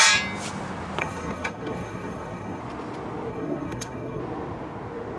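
A hammer blow on a steel chisel driving the seized front wheel hub out of a Chevy Malibu's steering knuckle, its metallic ring dying away in about half a second. A steady low background noise follows, with a few faint ticks.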